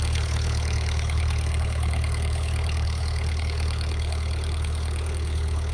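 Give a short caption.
1943 Ford tractor's four-cylinder flathead engine idling steadily.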